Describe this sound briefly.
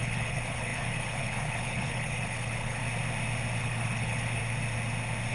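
Apollo Jet Star microlight trike's engine and propeller droning steadily in flight.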